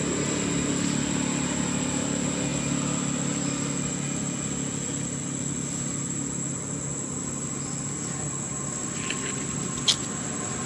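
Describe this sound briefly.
Steady high-pitched drone of insects over a low steady hum.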